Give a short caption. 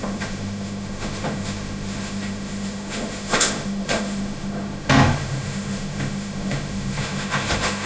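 Sponge scrubbing and wiping a ceramic toilet bowl and its plastic lid, with small rubbing and clicking sounds over a steady low hum.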